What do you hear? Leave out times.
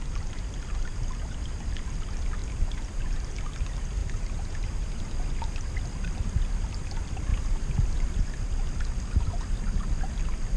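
Shallow creek water trickling over rocks.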